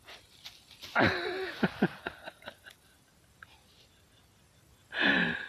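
A Russian spaniel with its nose in the grass blows out sharply through its nose about half a second in, followed by a few soft sniffing clicks, then another short breathy blow near the end.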